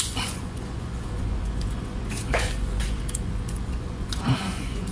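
Hands handling a small internal cable and plastic parts inside an open laptop: a sharp click just after the start and softer clicks and rubbing about halfway and near the end, over a steady low hum.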